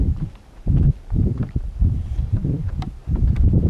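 Footsteps on weathered wooden dock planks: irregular heavy thuds about two a second, with a few sharp clicks.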